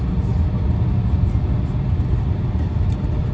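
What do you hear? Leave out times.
Steady low rumble inside the cabin of an Embraer E175 taxiing on a wet taxiway, its GE CF34-8E turbofans and rolling wheels running together, with a faint steady tone above the rumble.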